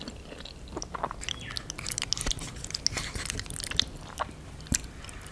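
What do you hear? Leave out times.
Close-miked eating of thick jajangmyeon noodles in black bean sauce: chewing and mouth sounds in a dense run of short clicks.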